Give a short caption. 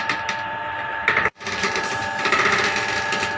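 Wooden ghani oil mill (chekka ganuga) running as its pestle churns seed paste in the mortar: a constant machine hum with continual clicking, creaking and rattling.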